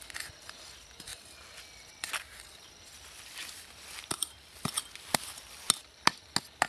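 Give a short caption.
Small hand trowel digging into dry, loose soil.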